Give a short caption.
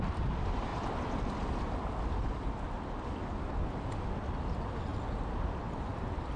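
Wind buffeting the microphone, over a steady rush of canal water flowing down a concrete spillway.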